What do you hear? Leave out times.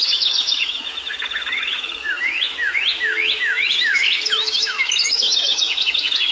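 Several songbirds singing and calling at once.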